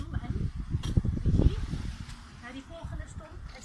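Hand axe chopping into the roots of a palm stump: several dull blows at irregular spacing over a low rumble.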